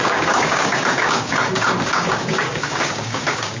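Applause from a small group of people, many separate hand claps overlapping, thinning slightly toward the end.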